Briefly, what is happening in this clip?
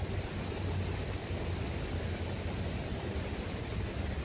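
Steady rush of fast-flowing river water, an even noise with a low rumble under it.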